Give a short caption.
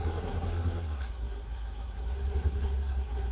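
Ford Cortina Mk1's four-cylinder engine running at low revs as the car reverses out and manoeuvres back and forth on light throttle. The note swells and eases a few times.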